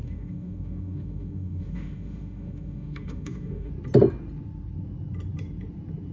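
Light metallic clicks of a hex key and socket cap head screws being started by hand into the gearbox's air shift cylinder, with one louder dull knock about four seconds in, over a steady low hum.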